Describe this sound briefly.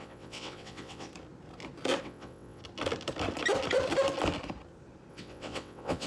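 A cardboard box being handled and worked on by hand: intermittent bursts of rustling, scraping and clicking on the cardboard.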